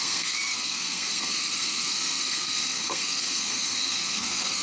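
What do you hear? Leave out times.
Large vertical band saw running and ripping wooden planks into pallet-sized pieces as they are fed through the blade, a steady high hiss of the blade cutting the wood. A few sharp knocks stand out along the way.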